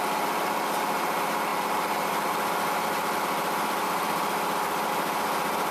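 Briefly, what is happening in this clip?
Power-unit engine of a Frick circular sawmill running steadily with the big circular blade spinning.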